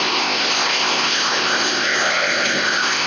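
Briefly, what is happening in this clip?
Steady high-pitched drone of insects over a broad hiss of forest ambience.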